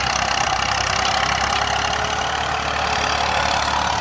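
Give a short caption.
Massey Ferguson 240 tractor's three-cylinder diesel engine running steadily under load while pulling a disc harrow.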